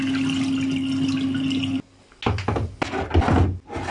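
Condensed water pouring in a steady stream from a tumble dryer's plastic water tank into a sink. About halfway through it cuts off, and several plastic clunks and knocks follow as the tank is pushed back into its drawer in the dryer.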